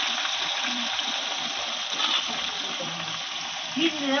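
Hot oil sizzling and bubbling hard in a steel wok during deep-frying of soybeans, a steady hiss that thins slightly toward the end.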